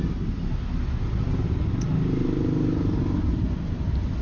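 A low, steady rumble like a motor engine, with a droning hum that swells for about a second a little past the middle.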